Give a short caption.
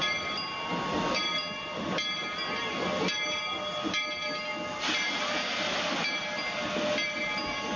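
1881 Baldwin steam locomotive No. 340 and its train rolling past.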